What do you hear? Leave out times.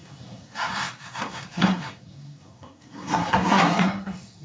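Plastic spatula scraping and rubbing against a frying pan in a handful of short, irregular strokes, working a cooked tapioca loose from the pan.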